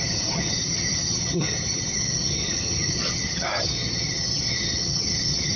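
Night insects, crickets among them, keeping up a steady high-pitched chorus, with a short sound about one and a half seconds in and another about three and a half seconds in.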